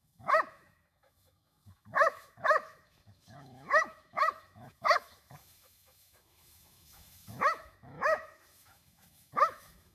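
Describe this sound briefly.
Goldendoodle barking, about eleven short sharp barks, many in quick pairs with pauses between. She is barking at a badger she has cornered in the grass.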